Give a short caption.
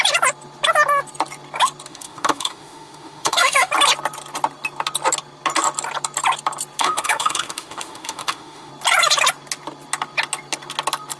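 Irregular metallic clicks, clinks and scrapes of a screwdriver working a microwave magnetron's metal housing apart, with small metal parts rattling.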